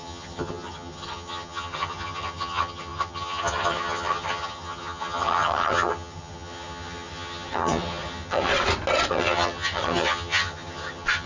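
Hot water poured from a kettle into a stainless steel mug, swelling for a couple of seconds. Then a loud metal clank as the kettle is set down on the stove top, followed by a run of light metallic clinks and knocks.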